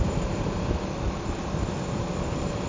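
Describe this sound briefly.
Motorcycle riding at road speed: wind rushing over the bike-mounted microphone with the engine running underneath, a few faint steady tones over the rush.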